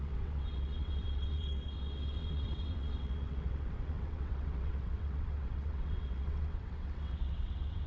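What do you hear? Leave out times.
Steady city traffic noise with a strong low rumble.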